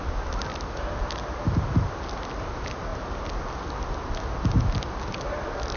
Lithuania, Utena, pine-tree speaks
pine-tree speaks and moans in a small wind
7 February 2011, 13:30